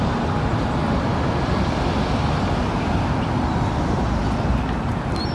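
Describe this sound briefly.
Steady city road traffic.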